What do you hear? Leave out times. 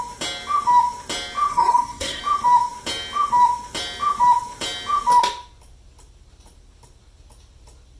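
J. Engstler Black Forest one-day cuckoo clock calling the hour at twelve.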